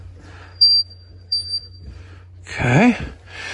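Two short, high, steady whistles, the second about two-thirds of a second after the first, as a valve is opened to let water back into the line. Near the end comes a man's brief voiced 'hmm', over a steady low hum.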